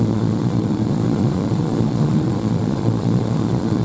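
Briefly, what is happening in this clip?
Steady cabin noise inside a Boeing 757-200 on descent: an even rumble of engines and airflow heard from a window seat, with a faint steady high tone running through it.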